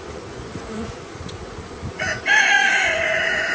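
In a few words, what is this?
rooster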